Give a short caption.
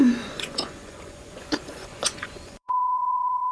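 Close-up chewing of honeycomb, with small wet clicks and smacks of the mouth.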